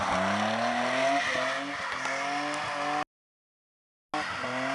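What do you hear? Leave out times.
Toyota Supra (A70) drifting on wet asphalt: the engine revs climb and fall again and again as the car slides, over the noise of tyres scrubbing on the wet surface.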